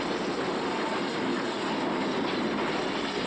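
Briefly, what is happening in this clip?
BR Standard Class 4 2-6-4 tank steam locomotive running slowly as a light engine, a steady rumble with hiss and no distinct beat.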